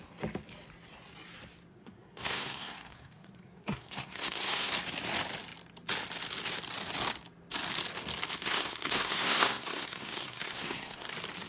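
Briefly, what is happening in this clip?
Tissue paper crinkling and rustling as it is pulled back from a sneaker in a cardboard shoebox.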